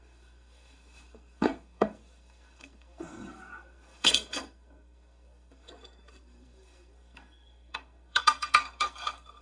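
Metal hardware and tools clinking and knocking on a workbench as parts are handled: a few separate sharp clinks, then a quick run of rapid clicks near the end.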